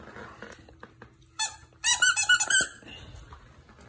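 Squeaker inside a plush unicorn toy squeaking as a German shepherd chews it: one short squeak about one and a half seconds in, then a quick, loud run of high-pitched squeaks lasting under a second. Softer mouthing and rustling of the plush comes before the squeaks.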